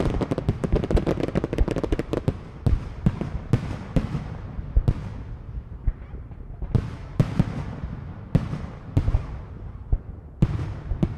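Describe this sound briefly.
Fireworks display: a rapid run of bangs from aerial shells bursting overhead, with crackling between them.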